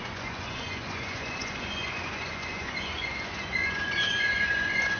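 Freight train rolling past with steady wheel-on-rail noise. About two-thirds of the way in, a high, steady wheel squeal starts and the sound grows louder.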